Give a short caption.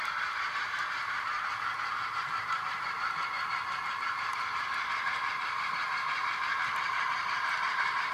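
HO scale GE B36-7 model locomotive's sound decoder playing diesel engine running sound through its small speaker, steady and growing a little louder as the train moves.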